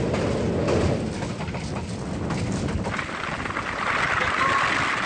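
Running noise of a train heard from on board, its wheels rolling over the rails with a steady rush and faint clicks. About two and a half seconds in, a louder hiss comes up as it passes from a steel girder bridge onto ballasted track.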